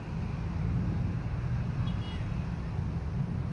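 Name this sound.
vehicle noise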